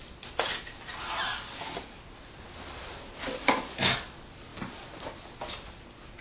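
Gloved hands handling and turning a cardboard product box: a few light knocks and taps, one a bit under half a second in and two close together about three and a half seconds in, with a brief soft rustle between.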